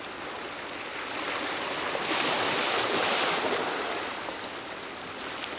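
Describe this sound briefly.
Sea waves washing against the shore.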